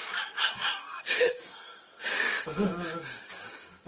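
People's nervous vocal sounds: a sharp gasp, breathy whimpers and a little laughter, in short bursts with quiet gaps between.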